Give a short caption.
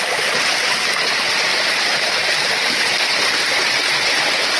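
Small waterfall splashing down a rock face: a steady, hissing rush of falling water that does not change.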